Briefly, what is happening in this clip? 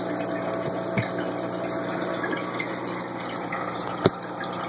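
Aquarium filter running: a steady trickle of moving water over a low electrical hum, with scattered small clicks and drips.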